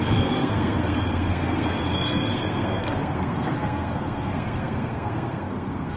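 SBB intercity train of IC2000 double-deck coaches with an Re 460 electric locomotive rolling away over the station switches. Its low rumble slowly fades, with brief faint wheel squeal in the first half and a single click about two and a half seconds in.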